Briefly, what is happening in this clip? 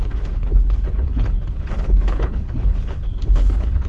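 Rain hitting a car as it drives in traffic: many small scattered ticks over a steady low rumble of engine and road.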